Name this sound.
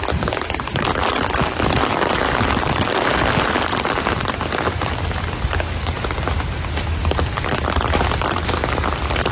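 rain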